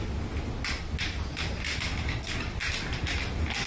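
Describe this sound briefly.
Basset hound's claws clicking on a hardwood floor as it walks about.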